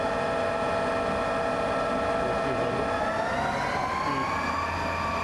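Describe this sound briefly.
Spindle of a Cincinnati 750-20 VerciPower milling machine running on its 50 hp Indramat AC variable-speed drive, giving a steady whine.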